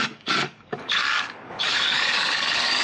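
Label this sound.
power drill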